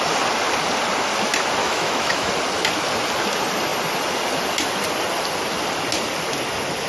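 River water running over a shallow stony riffle, a steady rushing, with a few short sharp clicks at uneven intervals, the loudest near the end.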